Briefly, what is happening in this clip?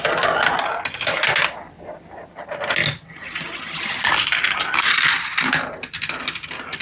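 Marbles running through a GraviTrax plastic marble run: a near-continuous irregular rattle of rolling, with many sharp clicks and clacks as they drop through pieces and set off hammers, cannons and switches.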